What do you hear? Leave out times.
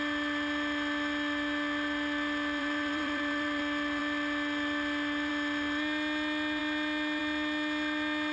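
Electric motor and propeller of a Hawk Sky RC plane, picked up by its onboard camera, whining at a steady pitch.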